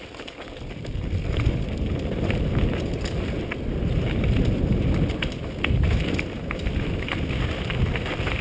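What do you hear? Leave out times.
Mountain bike ridden fast down a dirt trail, heard from a helmet-mounted camera: a continuous low rumble of tyres on dirt and wind on the microphone, with a few sharp knocks over bumps.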